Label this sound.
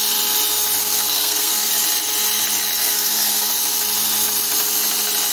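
belt grinder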